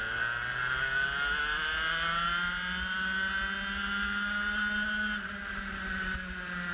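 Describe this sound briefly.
Racing kart engine heard onboard, revving up along the straights and dropping in pitch as it slows for corners, rising and falling several times, with a low rumble underneath.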